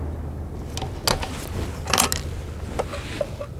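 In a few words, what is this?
rifle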